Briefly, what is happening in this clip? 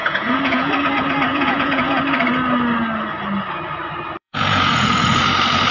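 An off-road 4x4's engine revving up and down in repeated swells as the vehicle climbs a steep dirt slope on a winch cable.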